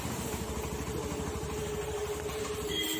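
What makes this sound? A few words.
scooter engine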